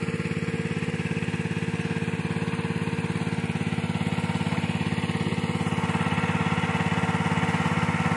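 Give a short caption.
Small petrol engine of a HINOTA portable water pump running steadily while it pumps water.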